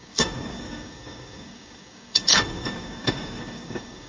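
Sharp metallic clicks of a metal shield cover being prised off an iPhone 7 logic board: one click about half a second in, then a quick cluster of clicks around two and a half seconds in, followed by a couple of lighter ticks.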